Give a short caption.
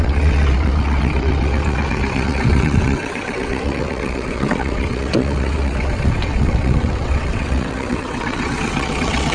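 Škoda Felicia pickup's 1.9-litre naturally aspirated diesel idling on sunflower oil. First comes a deep exhaust rumble at the tailpipe.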